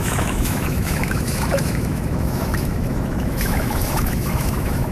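Steady, uneven low rumble of wind buffeting the microphone aboard a wooden fishing boat out on a wide river.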